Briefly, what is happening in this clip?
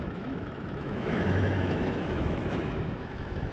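Toyota LandCruiser 79 Series towing a caravan along a dusty dirt track: engine running and tyres on sand and gravel, with wind noise.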